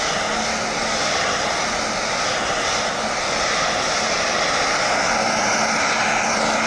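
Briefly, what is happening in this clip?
Propane shrink-wrap heat gun with a six-foot extension wand.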